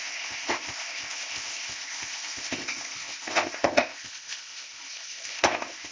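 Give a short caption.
Batter sizzling steadily in ghee in a non-stick frying pan as a thin flatbread cooks.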